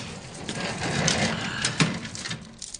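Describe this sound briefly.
A heavy coat rustling as it is pulled on, mixed with a run of clattering knocks.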